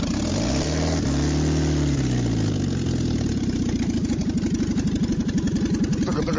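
Lada 2107's carburetted four-cylinder engine, made deliberately unbalanced by a cut flywheel, catches and revs up briefly, then drops back. It then runs with a fast, uneven pulsing, shaking hard in its mounts.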